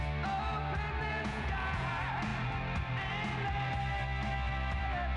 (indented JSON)
{
  "title": "Innstraße, Innsbruck, Österreich - fm vogel NABU SPEZIAL",
  "date": "2017-06-01 17:00:00",
  "description": "vogelweide, waltherpark, st. Nikolaus, mariahilf, innsbruck, stadtpotentiale 2017, bird lab, mapping waltherpark realities, kulturverein vogelweide, nabu records, robi, fm vogel, radio freirad",
  "latitude": "47.27",
  "longitude": "11.39",
  "altitude": "577",
  "timezone": "Europe/Vienna"
}